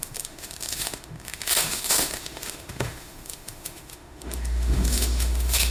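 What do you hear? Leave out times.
Foil trading-card packs being torn open and crinkled by hand, with cards handled between them, in short irregular crackles several times.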